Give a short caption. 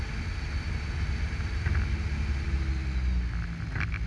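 Reform Metrac G5X tractor's diesel engine running with a steady low rumble.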